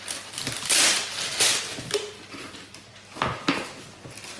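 Wooden spoon stirring a sticky oat, honey and butter mixture in a plastic mixing bowl: a few short scrapes and knocks against the bowl, the loudest about a second in.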